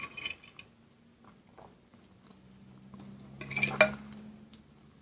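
Metal spoon clinking and scraping against a ceramic bowl of jellied meat, once at the start with a brief ringing and again about three and a half seconds in, ending in a sharp click. Quiet chewing in between.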